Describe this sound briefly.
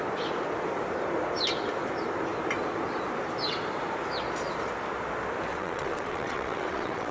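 Birds chirping in short, scattered high calls over a steady background hiss.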